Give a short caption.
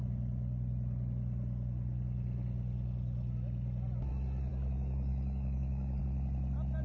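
Motorboat engine running steadily at speed with a loud, low drone.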